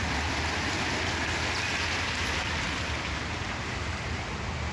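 Outdoor ambience: a steady hiss with a low rumble underneath, both easing off about three seconds in.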